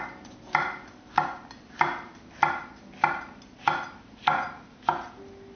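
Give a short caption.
Chef's knife slicing shiitake mushrooms on a wooden cutting board.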